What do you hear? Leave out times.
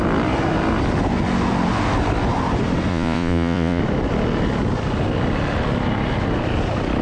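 Four-stroke dirt bike engine running under way, its pitch rising and falling with the throttle in a steady, continuous drone.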